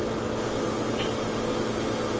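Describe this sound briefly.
Anova sous vide precision cooker running in its water bath: a steady low hum with a couple of constant tones.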